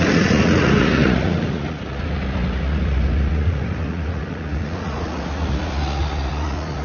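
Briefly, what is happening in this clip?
Small trucks and vans driving past close by.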